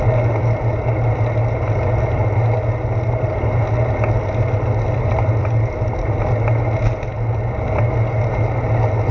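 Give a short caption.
Steady rumble of bicycle tyres rolling on wet pavement, with handlebar vibration, picked up through a handlebar-mounted GoPro Hero 4, and a few light knocks.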